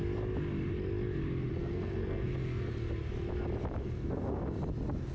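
Honda 70 trail bike's small four-stroke single-cylinder engine running, its pitch rising and falling with the throttle, with a few short knocks about halfway through.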